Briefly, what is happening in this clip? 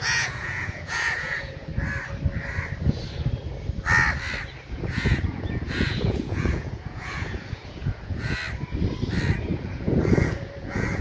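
Crows cawing, many short harsh calls in series, over a low rumble.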